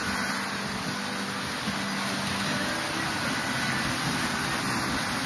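Steady rushing of wind and sea around a Pogo Mini 6.50 sailboat under way, with a low held tone that shifts in pitch a few times.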